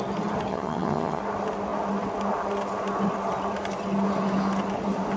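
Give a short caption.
E-bike's electric motor whining steadily under way, over tyre and wind noise.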